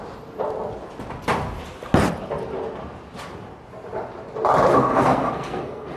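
A bowling ball lands on the lane with a sharp thud about two seconds in and rolls down the lane. About two and a half seconds later it crashes into the pins in a loud clatter that dies away within a second.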